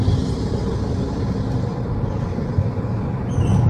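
Car cabin road noise while driving: a steady low rumble of engine and tyres, with a few short high chirps near the end.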